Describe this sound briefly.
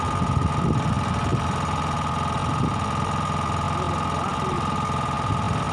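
A small engine running steadily on the boat: a constant high hum over a low rumble.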